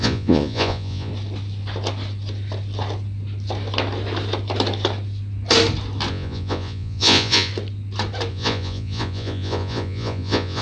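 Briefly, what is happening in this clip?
Perkins Brailler, a mechanical braille writer, being loaded with paper and worked by hand: irregular clicks and clacks.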